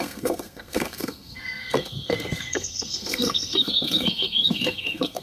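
A songbird singing: one held whistle about one and a half seconds in, then a run of quick warbling notes, over scattered light taps and rustles.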